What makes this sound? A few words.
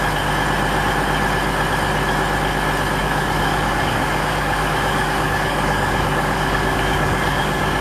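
diesel train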